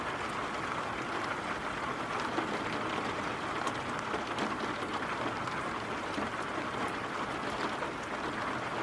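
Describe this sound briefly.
Steady rain falling: an even hiss of drops with faint scattered ticks of single drops.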